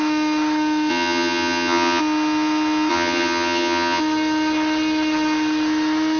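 Motor and propeller of a radio-controlled model airplane, heard through the plane's onboard camera: a loud, steady drone that holds one pitch throughout.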